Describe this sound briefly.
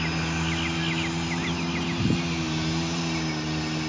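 An engine running steadily.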